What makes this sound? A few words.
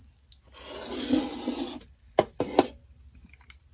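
pouring liquid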